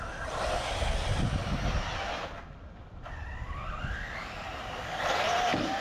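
Arrma Typhon 6S brushless RC buggy running hard over dirt, its motor whine rising in pitch as it speeds up for a jump. It goes louder with an arching whine while airborne, and there is a sharp knock near the end as it lands.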